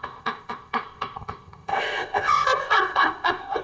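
A woman laughing: a quick run of short, even laughs, about five a second, then a louder, fuller burst of laughter in the second half.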